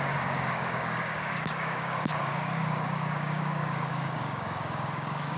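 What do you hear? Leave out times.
Small motocross bikes' engines idling steadily.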